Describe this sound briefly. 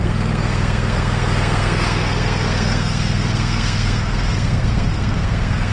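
Oxy-fuel cutting torch hissing as it cuts a bevel into a steel plate.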